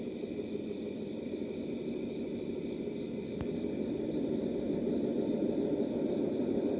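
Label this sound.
hum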